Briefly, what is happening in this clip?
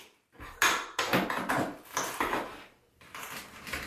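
Metal pry tool being knocked in behind painted wooden trim to work it loose.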